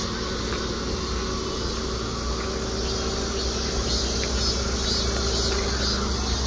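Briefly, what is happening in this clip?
Insects singing in the bushes.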